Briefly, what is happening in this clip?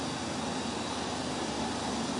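Automatic pig-feet cutting machine with a meat bandsaw running, a steady motor hum under dense mechanical noise.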